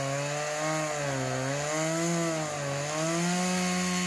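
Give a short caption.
Stihl chainsaw cutting through a log at full throttle, its pitch wavering as the chain bites into the wood.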